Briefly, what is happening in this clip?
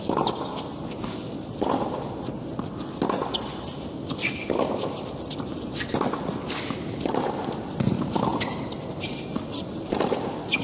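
A long tennis rally on a hard court.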